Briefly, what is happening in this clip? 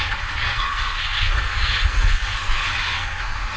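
Wind buffeting an action camera's microphone during a fast downhill run.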